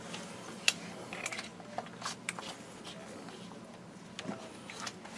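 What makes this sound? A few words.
screwdriver bits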